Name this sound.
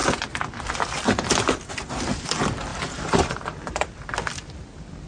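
handling noise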